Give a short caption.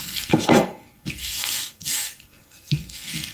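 Wooden rolling pin rolling out a soft pastry dough on a cloth-covered table, with irregular knocks as the pin is set down and moved, and rustling and crinkling of the tablecloth as hands press and shift the dough.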